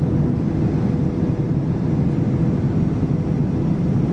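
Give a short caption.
Steady cabin noise of a Boeing 737-800 on final approach, heard from a window seat over the wing. A low rumble of engines and airflow carries a steady hum above it.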